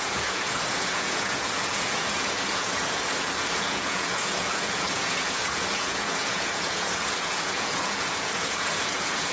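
Steady, even rushing hiss with no distinct events, like running water or rain.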